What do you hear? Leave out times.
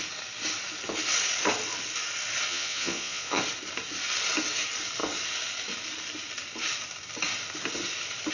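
Yam and chayote pieces sizzling in oil in a steel pan while a spoon stirs them, with irregular scrapes and clicks of the spoon against the pan.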